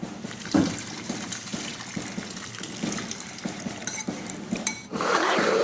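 A wet mixture is scraped and poured from a metal bowl into a blender jug, with small clicks and knocks and one louder knock about a second in. About five seconds in, the blender motor switches on and runs steadily, churning a thick paste.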